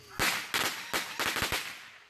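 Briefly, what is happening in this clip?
Firecrackers going off on the ground.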